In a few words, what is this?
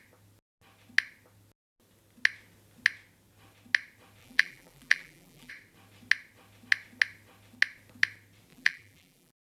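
smartphone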